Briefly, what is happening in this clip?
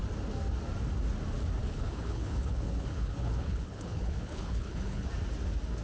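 Wind buffeting the microphone in a heavy, fluttering low rumble over a steady hiss of rain and surf on the shore.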